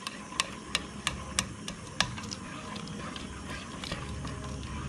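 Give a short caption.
A hand kneading and beating thin rice-and-coconut palappam batter in a steel bowl.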